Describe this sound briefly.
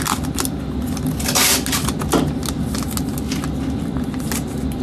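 Foil trading-card pack being crinkled and torn open by hand.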